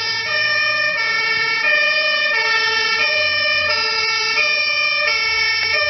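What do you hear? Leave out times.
German two-tone sirens (Martinshorn) of several fire engines and an ambulance, their high and low notes alternating out of step with one another and growing louder as the convoy approaches.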